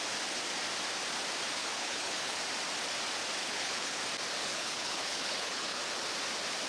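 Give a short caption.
River waterfall and rapids swollen to flood stage, pouring whitewater in a steady, unbroken rush of water noise.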